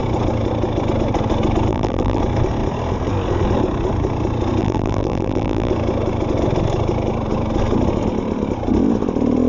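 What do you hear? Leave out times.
Enduro dirt bike engine being ridden hard through tight forest singletrack, the revs rising and falling constantly with the throttle.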